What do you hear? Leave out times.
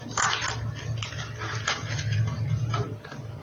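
Milk simmering in a steel saucepan on a gas burner as it is reduced: faint, irregular pops and crackles of bubbles breaking at the surface, over a low steady hum.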